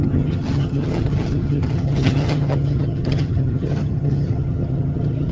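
Steady low rumble of a bus's engine and running gear, heard from inside the passenger cabin, with faint rattles and ticks of interior fittings.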